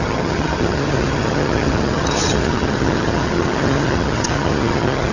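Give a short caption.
Steady rush of river water running over rocks.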